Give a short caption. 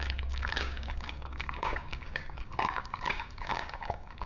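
Doberman chewing and crunching food with wet mouth and lip-licking sounds, irregular and close.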